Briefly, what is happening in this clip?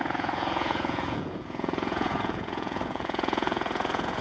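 Eurocopter EC130 helicopter flying and hovering close by: steady rotor and engine noise with a high whine running through it.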